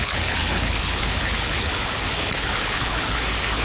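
A child's kick scooter rolling over a gravel path: a steady rolling noise, with one sharp click about two and a half seconds in.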